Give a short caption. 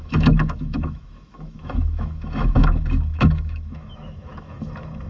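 Water splashing and dripping as a cast net is hauled in over the side of a small boat and lifted out of the water.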